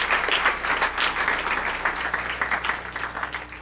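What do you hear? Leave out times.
Congregation applauding: many people clapping together.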